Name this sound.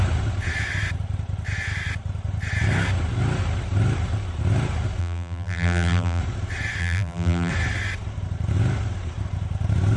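motorcycle engine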